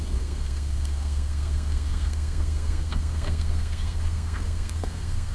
Cows on an open meadow, drinking from a mobile water supply waggon and walking on muddy ground. In the distant from the nearby street some cars passing by.
Wilwerwiltz, Weide, Kühe
Kühe auf einer offenen Weide, von einem mobilen Wasserspender trinkend und auf matschigem Grund laufend. In der Ferne von der nahen Straße die Geräusche einiger vorbeifahrender Autos.
Wilwerwiltz, prairie, vaches
Des vaches sur une prairie ouverte, buvant d’un réservoir d’eau mobile et bruits de pas sur un sol boueux. Dans le fond, on entend des voitures roulant sur la route proche.
Project - Klangraum Our - topographic field recordings, sound objects and social ambiences
3 August, 19:41